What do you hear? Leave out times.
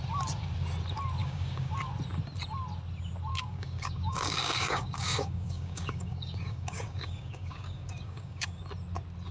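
Close-up chewing and wet mouth clicks of a person eating braised pork offal.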